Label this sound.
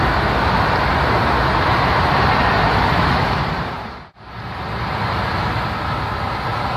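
turboprop airliner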